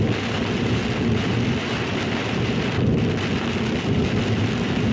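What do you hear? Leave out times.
Steady heavy rain beating on a moving car's windshield and body, heard from inside the car during a thunderstorm downpour, with constant road and wind noise beneath it.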